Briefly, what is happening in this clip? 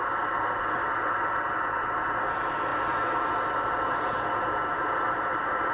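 Steady static hiss with a faint constant whine on the launch-net audio feed, with no call-outs.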